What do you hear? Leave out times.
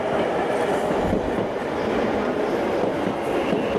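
E7/W7-series Hokuriku Shinkansen train pulling slowly into a station platform, a steady rolling rumble.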